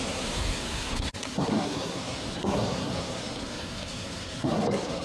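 White-tailed deer walking through dry fallen leaves: a crunching step every second or two, each one dying away quickly.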